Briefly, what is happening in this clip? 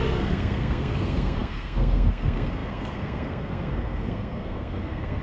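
City road traffic: auto-rickshaws and motorbikes running past, with a few short horn toots.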